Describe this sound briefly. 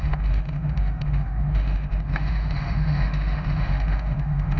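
Wind buffeting the microphone of a camera mounted on a moving road bike: a steady, heavy low rumble.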